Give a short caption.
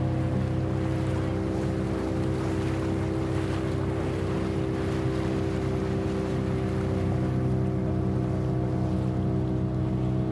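Motor boat engine running at a steady cruising speed, a constant drone that does not rise or fall. Water hiss and wind noise run under it.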